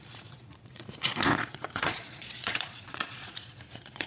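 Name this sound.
paper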